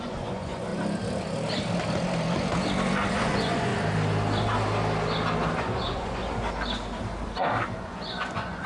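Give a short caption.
A dog romping with a person on a couch.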